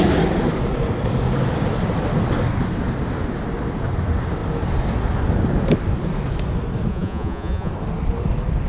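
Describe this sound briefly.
Continuous rumble of wind and road noise from riding a Xiaomi Mijia Pro electric scooter, with road traffic around.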